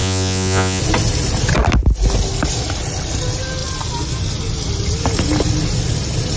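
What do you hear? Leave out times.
Kitchen tap running steadily into a sink while dishes are washed, with several short clinks and knocks of dishes and pots against each other and the sink.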